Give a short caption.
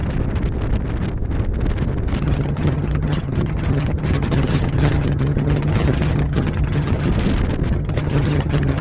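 Wind buffeting the microphone of a camera on a moving motorcycle: a steady, gusty rush, heaviest in the low range, that covers the engine.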